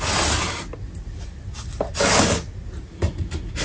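Felt-tip permanent marker drawn along the layout's base surface, tracing around a model building's footprint in three short strokes.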